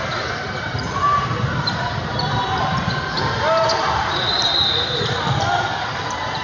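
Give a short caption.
Basketball game play on a hardwood gym floor.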